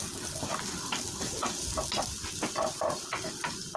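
Wooden spoon scraping and knocking irregularly on a nonstick grill pan as strips of fried burger steak are stirred and pushed aside, with a light sizzle from the meat frying in its own fat.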